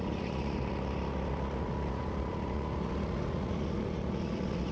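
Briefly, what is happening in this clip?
Go-kart engine running hard on track.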